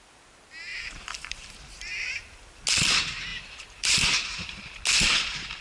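Three shotgun shots about a second apart, the loudest sounds, each trailing off. Before them, a few short duck quacks.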